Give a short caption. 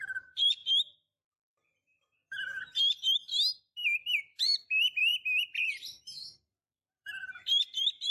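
Female oriental magpie-robin (kacer) in breeding condition calling, the kind of call used to lure a male into answering. It comes in short phrases of quick, high chirps and whistles.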